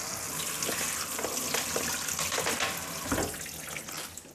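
Kitchen tap running into a steel sink over sliced cabbage in a colander, a steady splashing hiss. Crisp rustles and clicks of the cabbage being turned over by hand come through in the middle, and the water sound fades near the end.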